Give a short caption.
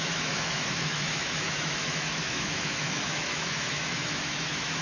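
Stainless-steel rotary drum washer running: water hissing from the spray nozzles inside the turning perforated drum over a steady motor hum.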